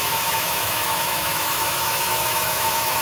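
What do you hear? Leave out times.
Large sawmill band saw running and cutting through hard teak, a steady whine under the hiss of the blade in the wood.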